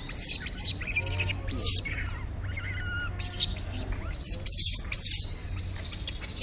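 Small birds chirping over and over in short, high-pitched calls, with a quick trill of evenly repeated notes about two and a half seconds in and the loudest chirps around four and a half seconds in.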